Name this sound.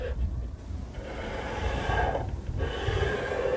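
marker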